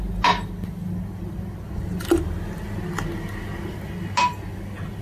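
Milk poured into a glass mixing bowl of egg-and-sugar batter, quiet, with four short faint clinks on the glass spread a second or so apart.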